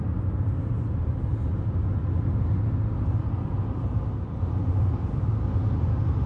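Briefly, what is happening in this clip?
Steady low rumble of road and tyre noise inside a car's cabin while driving at highway speed.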